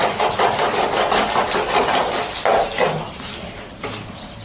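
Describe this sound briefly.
Rapid scraping strokes of wet cement mortar being scooped off the floor into a plastic pan.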